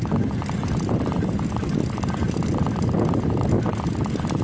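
Wind rushing over the microphone of a moving bicycle, with a fast, steady rattle from the bike rolling over paving stones.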